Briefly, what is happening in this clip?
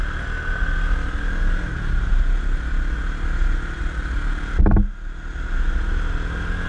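ATV engine running under way, its pitch rising and falling gently with speed, over heavy low wind rumble on a handlebar-mounted camera.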